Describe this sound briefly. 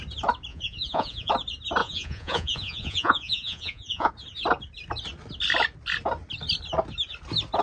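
A brood of baby chicks peeping: many high-pitched peeps overlapping without a break. Under them.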